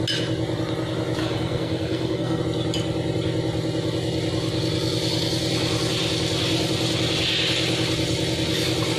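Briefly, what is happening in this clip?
Milk cream (malai) starting to sizzle faintly as it melts in a hot nonstick pan.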